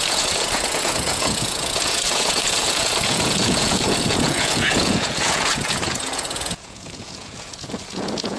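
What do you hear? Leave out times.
Bicycle rolling over a rough, broken path.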